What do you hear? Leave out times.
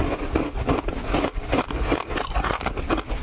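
Close-miked crunching of ice with basil seeds frozen in it, bitten and chewed.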